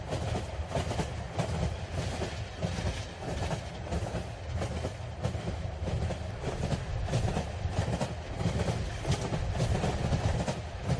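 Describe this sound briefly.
Mugunghwa-ho passenger train running at speed, heard from inside the carriage: a steady low rumble with a rapid, uneven clatter of wheels on the rails.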